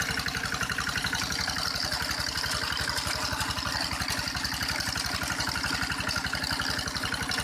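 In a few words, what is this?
hand tractor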